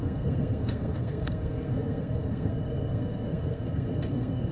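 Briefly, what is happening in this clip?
Small-form-factor desktop PC case being handled and stood upright.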